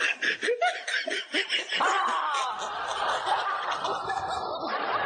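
Laughter: a quick run of ha-ha bursts, then, from about two seconds in, a denser sound of many voices laughing together that cuts off suddenly at the end.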